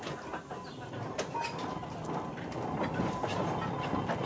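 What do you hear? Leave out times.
Steam traction engine driving slowly on the road, its gearing and motion clanking with many irregular clicks, iron-rimmed wheels rolling on tarmac.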